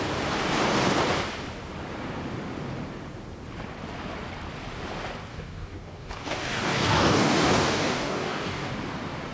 三芝區後厝里, New Taipei City - Beach
Sound of the waves, Beach
Zoom H2n MS+XY
Sanzhi District, New Taipei City, Taiwan, 21 November 2016, ~15:00